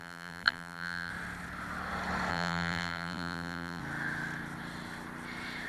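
A motor vehicle passing on the road alongside, its noise swelling and fading with the engine note dropping in pitch as it goes by. Underneath is the steady rolling and wind noise of the bicycle, and there is a single sharp click about half a second in.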